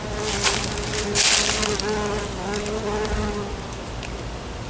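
A flying insect buzzing steadily, fading out after nearly four seconds, with a brief rustle about one and a half seconds in.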